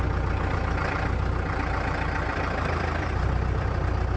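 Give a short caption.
New Holland LB75 backhoe loader's diesel engine running warm as the machine is driven into position, heard from the operator's seat. It runs steadily, its note shifting slightly a few times.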